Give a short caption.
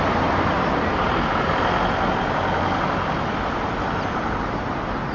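A passing motor vehicle, its engine and tyre noise fading steadily as it moves away.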